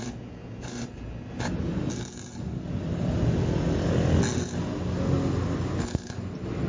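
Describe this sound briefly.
Stick (arc) welding: the electrode's arc crackling and sizzling as it welds inside the bearing bore of a forklift caster-wheel leg, in runs broken by short pauses.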